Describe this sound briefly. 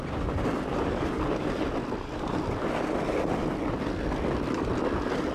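Rocky Mountain Blizzard fat bike riding over a packed-snow trail: a continuous rumble of the wide studded tires rolling through snow, with wind noise on the microphone and a few brief lulls.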